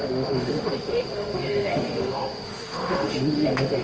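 Distant voices of spectators talking over a steady high-pitched insect chorus; one sharp click near the end.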